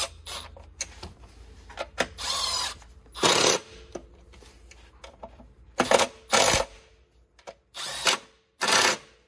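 Cordless ratchet running in several short bursts, seven or so, with pauses between, as it runs the throttle-body bolts down one after another in a crisscross pattern.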